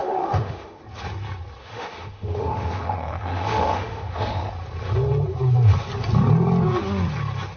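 Lionesses fighting between rival prides, roaring and growling. The loudest stretch, a run of deep, low calls, comes about five and a half to six and a half seconds in.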